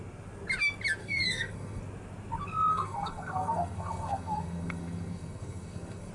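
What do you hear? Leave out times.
Australian magpies singing.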